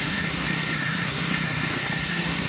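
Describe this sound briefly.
A steady, even engine hum, as of a motor idling close by, under the hiss of a ground fountain firework spraying sparks.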